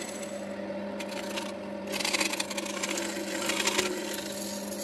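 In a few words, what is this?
wood lathe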